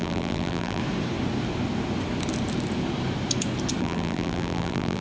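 Steady, loud low drone of background noise. A few light, sharp metal clicks come between about two and four seconds in, from hydraulic valve lifters and locking pliers being handled.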